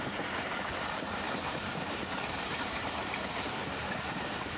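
A train running along the track, with a steady, even running noise of wheels on rails throughout.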